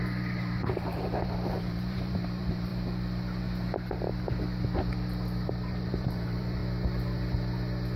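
A steady low mechanical hum, with scattered light clicks and knocks.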